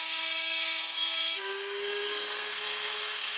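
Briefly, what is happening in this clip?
Handheld rotary tool spinning a felt polishing wheel against the inside of a moka pot's lower chamber.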